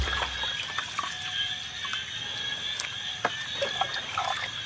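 Water trickling and dripping, with scattered small clicks and knocks, over a steady high hum in the background.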